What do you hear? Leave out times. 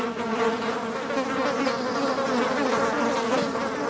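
Flies buzzing continuously, a droning hum that wavers in pitch and swells and fades in loudness.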